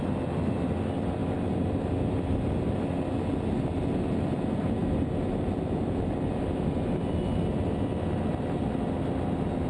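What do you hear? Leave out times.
JPX two-stroke engine and pusher propeller of a nano trike (powered hang glider) running steadily at a constant cruise setting, with no change in pitch.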